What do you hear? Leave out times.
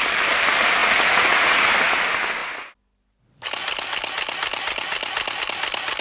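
Large concert audience applauding, in two bursts.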